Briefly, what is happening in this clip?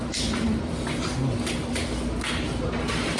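Wooden spatula working thick choux paste in a stainless steel bowl, with several sharp knocks of the spatula against the bowl, over a steady low hum.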